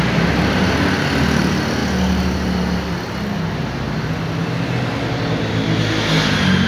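Steady background rumble of motor traffic with a low engine hum that drifts in pitch. A sharp click comes near the end.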